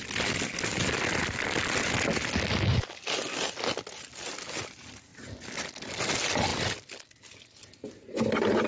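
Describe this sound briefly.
Plastic wrapping and cardboard packaging of a new cabin air filter crinkling and tearing as the filter is unpacked and handled, in irregular bursts of rustling with sharp clicks.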